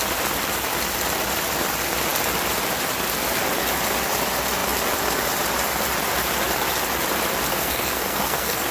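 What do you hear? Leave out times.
Rain falling steadily on pavement and the ground, an even hiss with no break.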